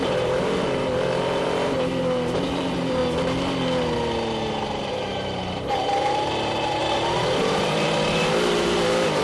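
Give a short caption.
Jaguar JP-LM racing car's engine heard from on board at speed, revving up through the gears, the pitch dropping back at each upshift.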